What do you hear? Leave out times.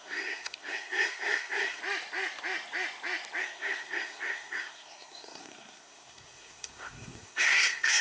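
Hen duck quacking.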